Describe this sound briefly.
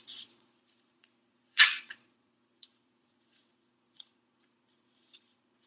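White athletic tape being pulled off the roll and ripped during a foot taping.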